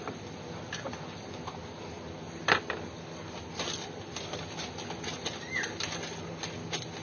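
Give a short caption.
Paper rustling and being handled.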